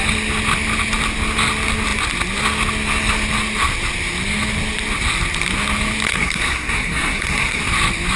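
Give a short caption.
Engine of the towing motorboat droning steadily.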